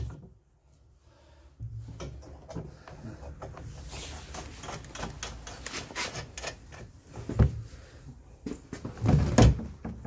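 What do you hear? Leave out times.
Scattered knocks and clicks of tools and parts being handled while a delivery box is bolted onto a motorcycle.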